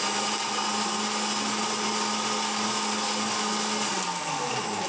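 Electric mixer-grinder blending milk with coffee, sugar and ice cubes, its motor running steadily. About four seconds in it is switched off and winds down, falling in pitch.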